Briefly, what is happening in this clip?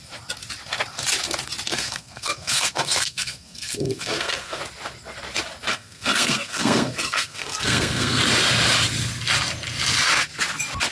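Shovel digging and scraping through loose soil and across a concrete floor.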